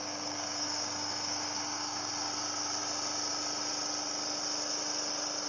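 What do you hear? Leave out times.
John Deere JS60 push mower's Briggs & Stratton engine running at a steady speed.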